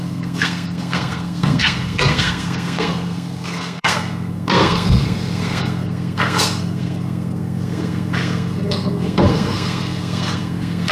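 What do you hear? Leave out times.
Kitchen clatter: irregular short knocks and clicks over a steady low hum.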